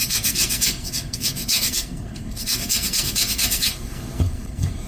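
Orange peel being grated on a fine metal rasp grater: a faint, quick run of repeated scraping strokes that stops about four seconds in.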